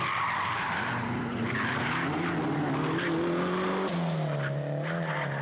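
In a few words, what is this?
rally car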